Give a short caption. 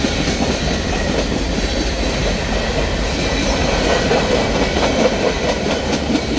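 Freight train's boxcars and tank cars rolling past, a steady rumble with the wheels clicking over the rail joints.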